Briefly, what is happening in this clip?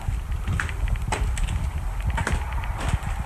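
Slow, irregular footsteps with small knocks and scuffs, faint against a low rumble of camera handling.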